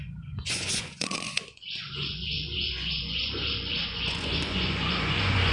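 Paper question-booklet pages being turned, a short rustle about half a second in. Then a rapid, steadily pulsing high-pitched chirring starts about one and a half seconds in and carries on over a low hum.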